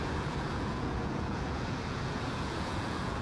Rose Garden, Allentown, PA, USA - Tilghman & Ott
I recorded this on the corner of Tilghman and Ott with a Sony. There is heavy traffic in this area especially this early on a weekday.